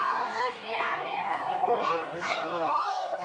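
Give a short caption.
Several children's voices calling and shouting over one another, high-pitched and excited, with no single clear speaker.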